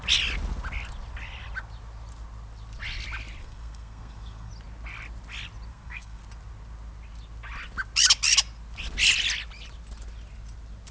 Luttons, UK - starlings on bird feeders ...
starlings on bird feeders ... open lavalier mic clipped to bush ... mono recording ... bird calls from ... greenfinch ... blackbird ... collared dove ... dunnock ... some background noise ...